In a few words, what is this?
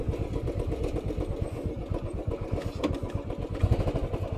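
motorcycle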